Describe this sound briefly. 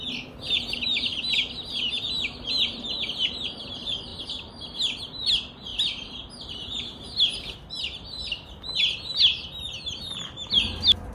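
A brood of young chicks peeping.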